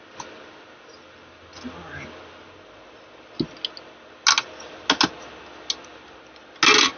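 Irregular sharp clicks and taps of small hard objects being handled, about nine in all, with the loudest, longer clatter about six and a half seconds in.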